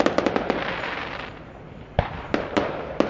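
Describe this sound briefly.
Fireworks display: aerial shells bursting in an irregular run of many sharp bangs, some coming in quick clusters.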